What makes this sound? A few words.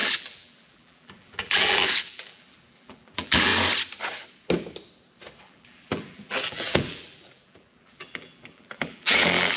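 impact driver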